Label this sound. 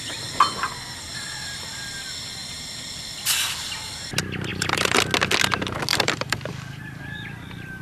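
plastic container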